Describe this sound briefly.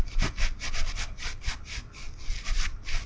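Rope rubbing and creaking in quick, irregular strokes, the sound of someone straining against being tied up, over a low rumble.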